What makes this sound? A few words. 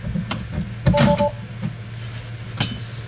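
wiring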